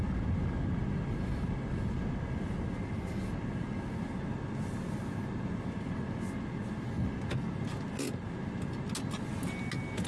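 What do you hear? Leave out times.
Car driving slowly, heard from inside the cabin: a steady low rumble of engine and road noise.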